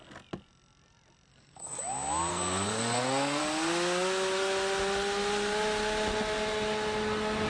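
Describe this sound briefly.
Radio-controlled airplane's motor and propeller, heard from a camera on board.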